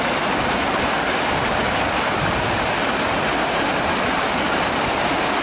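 Waterfall and rocky creek cascades rushing, a steady, unbroken hiss of falling water.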